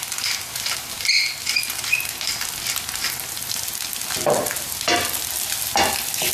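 Schupfnudeln frying in margarine in a pan, with a steady sizzle. A hand pepper mill grinds over them in the first couple of seconds, then a wooden spoon stirs and scrapes through them about four times in the second half.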